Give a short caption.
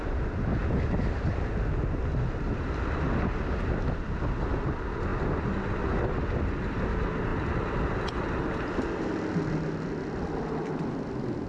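Steady wind rushing over a body-worn action camera's microphone while riding an Onyx RCR electric bike at speed, mixed with the rumble of its tyres on the path.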